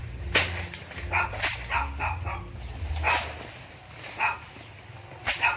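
Short, sharp animal calls, about a dozen in uneven groups of one to three.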